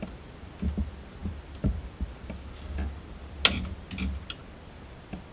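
Scattered light knocks and clicks from hands working a car's hood vent and its retaining clips on the underside of the hood. The sharpest click comes about two-thirds of the way through.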